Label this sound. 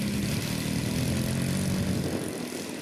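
model airplane engine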